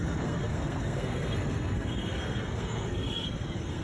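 Steady rumble of city road traffic passing close by, with faint voices in the background.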